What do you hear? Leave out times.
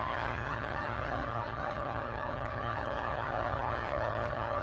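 Sitcom studio audience laughing and hooting, many voices at once.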